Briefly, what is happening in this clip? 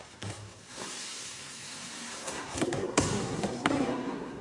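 Cardboard shipping box being torn open by hand: sharp rips and scrapes of taped flaps and cardboard, with thuds of the box on the table.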